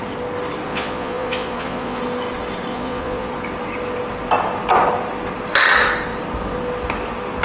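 Boondi (besan batter drops) frying in a kadai of hot oil with a steady hiss, while metal ladles knock and clink against the pan several times; the loudest clatter, with a ringing tail, comes about five and a half seconds in.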